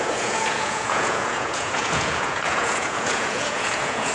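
Ice skate blades scraping and carving across the rink ice, with a few light knocks of stick and puck.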